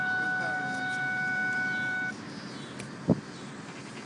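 A steady high tone held for a little over two seconds, then cut off suddenly, over the low running noise of a minivan on the move. A short loud thump comes about three seconds in.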